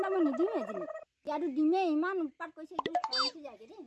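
A woman's loud voice with strongly wavering, swooping pitch. It breaks off abruptly a little over a second in, then resumes, with a short sharp rising sweep of sound just after the three-second mark.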